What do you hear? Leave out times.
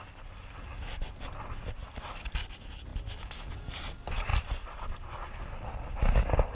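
Kayak paddle strokes.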